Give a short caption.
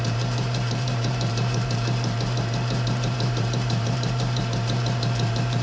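Metal lathe running under cut, taking light interrupted cuts across the corners of the workpiece: a steady motor hum with a fast, even ticking as the cutter strikes the corners each turn.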